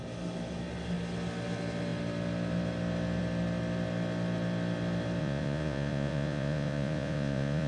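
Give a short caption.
Electric motor of a bench wire-handling machine starting and running with a steady hum while it draws stainless wire rope across its drums.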